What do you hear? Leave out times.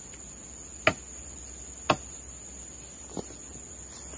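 Steady high drone of forest insects, with about a dozen sharp clicks spaced irregularly as the wooden pole frame is worked by hand.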